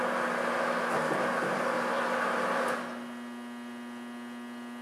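Twin-screw bowl lift running, its electric lift motors driving the screws, then stopping about three seconds in as the bowl reaches the top and pauses. A steady electrical hum remains once the motors stop.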